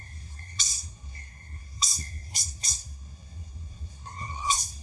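Baby monkey giving a series of short, high-pitched calls, then a longer call near the end, calling for its mother. A steady low hum runs underneath.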